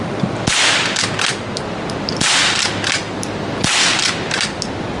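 Chiappa LA322 lever-action .22 Long Rifle firing CCI Quiet 40-grain low-velocity rounds: three sharp cracks about a second and a half apart, not much louder than an air rifle. After each shot the lever is worked, a couple of light metallic clacks.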